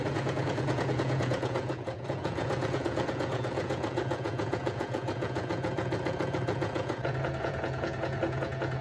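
Janome electric sewing machine running steadily at speed, stitching a straight seam, with a fast even needle rhythm over a motor hum.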